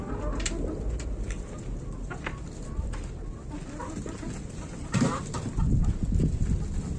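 Chickens clucking on and off, with footsteps on dry dirt and the rustle of a plastic basket being set down near the end.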